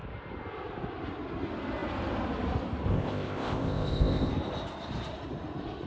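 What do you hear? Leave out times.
Airbus A320 passing low overhead on final approach with its gear down.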